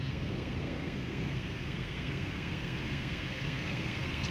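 Steady rush of airflow and engine noise inside a Boeing 777 flight deck on final approach, a low rumble under an even hiss.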